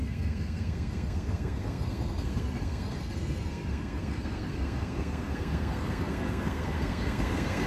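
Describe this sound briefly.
Freight cars of a passing mixed freight train rolling by.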